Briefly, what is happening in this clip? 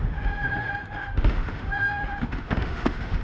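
Mountain bike descending a wet, muddy trail at speed: a steady rush of tyres on dirt and wind on the microphone, with repeated knocks and rattles from the bike over roots and bumps.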